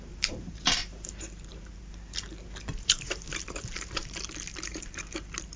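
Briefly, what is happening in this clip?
A person eating rice and curry by hand close to the microphone: chewing and mouth sounds with small clicks, and a few short, louder sounds spaced through.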